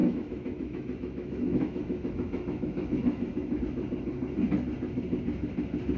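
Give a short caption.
Passenger train carriage running along the line, its wheels rumbling and clattering steadily on the rails, heard from the open rear end of the carriage.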